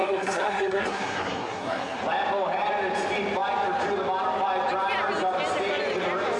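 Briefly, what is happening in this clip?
Several slingshot race cars running laps on a dirt track, their engines rising and falling in pitch as they go through the turns.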